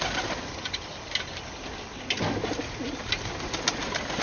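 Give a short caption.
Perm maned pigeons cooing over and over.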